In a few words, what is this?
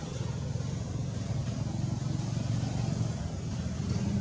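background noise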